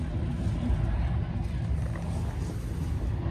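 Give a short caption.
A train of red passenger coaches on the adjacent track rushing past, a steady rushing rumble of wheels and bodies heard through the closed window of a moving air-conditioned sleeper coach, over the coach's own low running rumble.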